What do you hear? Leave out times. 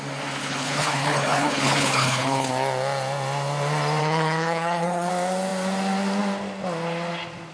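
Two rally car engines at full throttle, one after the other.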